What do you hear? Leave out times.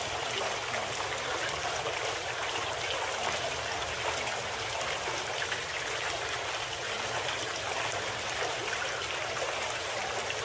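Steady flowing water like a babbling stream, an even wash with no change in level.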